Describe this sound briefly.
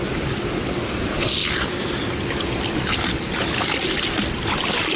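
Fishing magnet hauled on its rope up out of canal water against a lock wall: water splashing and running off it, with a few sharp clinks as it knocks against the stone and ironwork.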